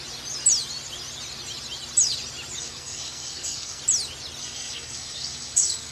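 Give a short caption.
White-eyes (pleci) calling.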